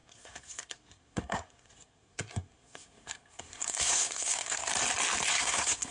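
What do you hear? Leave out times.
Plastic cello-pack wrapper of a Panini Mosaic football card pack crinkling in the hand in scattered short crackles.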